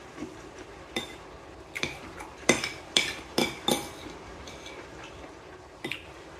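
Metal spoon clinking and scraping against a ceramic plate while scooping up rice and stew: a quick run of clinks in the middle, and one more a couple of seconds later.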